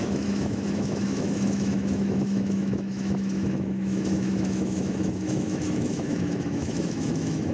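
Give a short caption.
Road and engine noise heard from inside a moving car, with wind rushing past.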